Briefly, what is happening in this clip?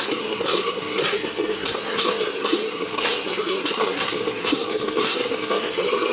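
Automatic paper-can crimping and seaming line running.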